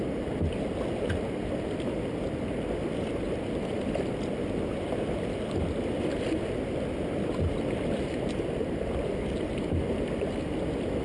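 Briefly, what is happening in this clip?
Kayak being paddled: steady swishing and lapping of river water against the hull as the paddle blade dips, with a few short knocks now and then.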